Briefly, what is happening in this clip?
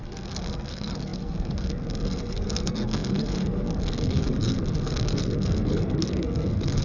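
Seoul Metro Line 6 subway train running, heard from inside the carriage: a steady rumble of wheels and running gear that grows steadily louder.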